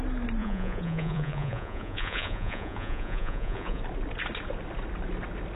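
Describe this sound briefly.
Slow-motion playback of a dog's tail swishing in shallow water: a low, drawn-out watery wash with a few sharp ticks or splashes.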